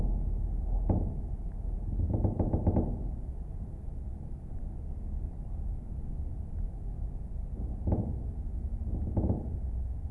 Working metallic watertower. Recorded with a pair of contact mics and geophone.